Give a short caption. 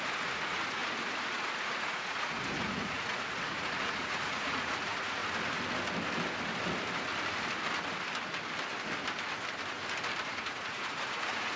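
Heavy summer downpour pouring steadily.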